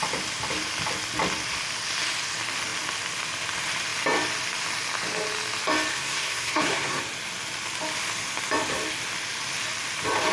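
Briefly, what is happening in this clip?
Shredded cabbage sizzling in a hot cast-iron skillet.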